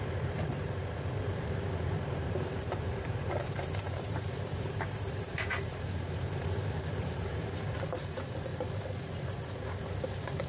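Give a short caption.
Chopped garlic and shallots sizzling in hot oil in a non-stick wok, stirred with a spatula that gives a few light clicks.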